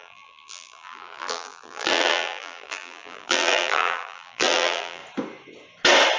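Luxury vinyl plank flooring being cut and handled: four sharp clacks about a second and a half apart, each fading quickly.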